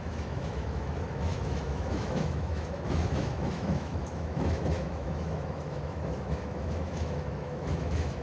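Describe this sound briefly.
A 1989 Tatra T6B5SU tram under way, heard from inside the passenger cabin.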